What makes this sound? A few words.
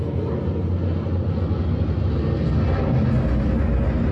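aircraft engine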